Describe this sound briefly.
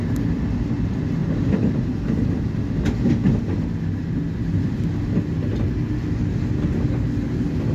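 Inside a BKM-845 tram.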